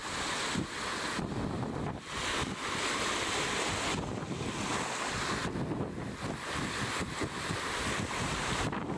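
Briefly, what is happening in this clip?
Sea surf washing onto a beach.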